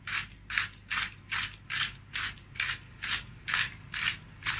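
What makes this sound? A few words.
salt grinder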